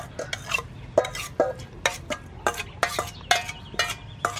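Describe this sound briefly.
Metal spoon scraping and clinking against stainless steel bowls as minced raw fish is scraped from one bowl into another, a quick irregular run of clinks, each ringing briefly.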